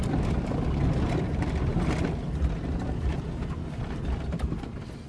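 Car cabin road noise as the car rolls slowly over a rough dirt road: a steady low rumble of engine and tyres, with small knocks and rattles, easing a little near the end.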